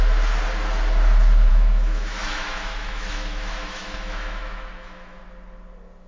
Differdange, Luxembourg - Cistern
It's often interesting to speak in the tubes or the cisterns. Resonance are huge, even more if it's empty. In the abandoned mines, near everything is derelicted, so it's a great playing field. Nothing to say is not a good thing in fact ; you have to say something, even if it's whatever. In first I speak stupid things on a hole on the cistern summit. After, I say other stupids words in a long tube going threw the cistern. I was not sure it was really connected and it was 2 meters high. I had to climb and to do a traction force with arms to speak... It would be really interesting to speak some intelligent things in a place like that.